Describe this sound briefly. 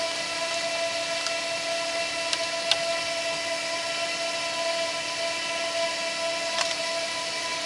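Scattered sharp plastic clicks and light knocks as engine vacuum hoses and electrical connectors are pushed back into place, about eight over the stretch.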